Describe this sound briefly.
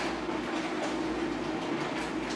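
HP LaserJet Pro M402d laser printer running a continuous print job: a steady motor hum with frequent clicks and rattles as sheets are fed through and pushed out onto the output tray.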